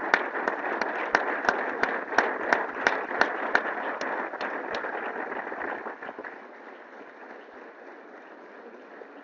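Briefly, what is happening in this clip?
Audience applauding.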